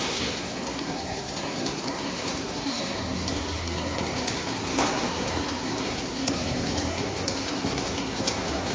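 Rotary milking parlour running: a steady mechanical rumble and clatter with a low hum, and bursts of hissing air near the end.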